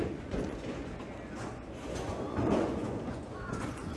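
Bowling alley background noise: a steady low rumble with a knock at the start and faint distant voices.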